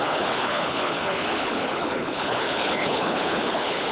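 Small waves breaking and washing up on a sandy shore: a steady surf hiss, with faint voices of beachgoers in the background.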